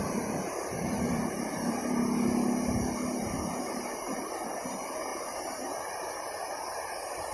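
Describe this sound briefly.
Steady rush of river water pouring over a low weir, mixed with motor traffic rumbling past on the bridge.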